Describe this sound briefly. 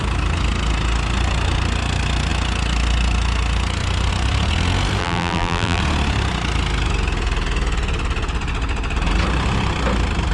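Farmtrac 45 tractor's diesel engine labouring under heavy load, its revs rising and falling again and again as it tries to haul a loaded water-tank trailer through loose sand and fresh soil where the tyres cannot get a grip.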